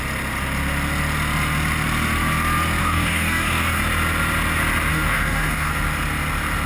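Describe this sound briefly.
Quad bike (ATV) engine running while it is ridden.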